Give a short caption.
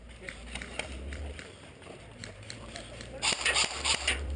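A rooster crowing faintly.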